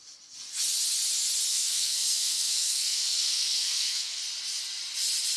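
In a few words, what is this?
hiss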